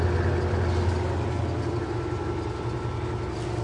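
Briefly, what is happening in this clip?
GE top-loading washing machine in its spin cycle, the drum and agitator spinning fast with a steady motor hum.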